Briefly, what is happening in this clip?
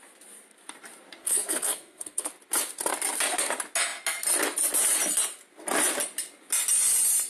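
Dishes and utensils clattering.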